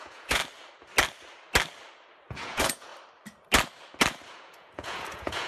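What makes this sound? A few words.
handgun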